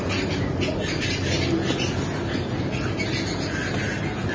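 Dry, crumbly egg-food paste being poured into a plastic bowl on a kitchen scale: a faint, irregular pattering rustle of falling crumbs.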